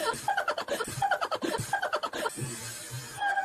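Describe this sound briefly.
A woman laughing heartily in short bursts.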